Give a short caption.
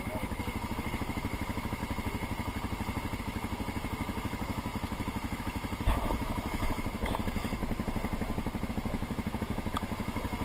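Suzuki DR-Z400 dual-sport motorcycle's single-cylinder engine idling steadily while the bike stands still.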